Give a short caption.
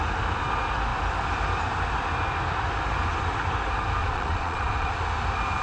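Heavy earthmoving machinery's diesel engines running steadily, with a reversing alarm beeping repeatedly through much of it.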